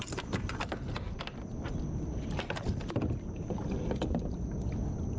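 Scattered clicks and knocks of handling on a plastic fishing kayak as a hooked snapper is hand-lined alongside, over a steady low rumble of wind on the microphone.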